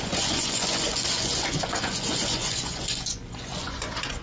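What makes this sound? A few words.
cereal bag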